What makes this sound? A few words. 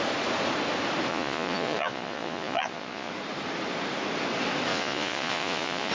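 ocean waves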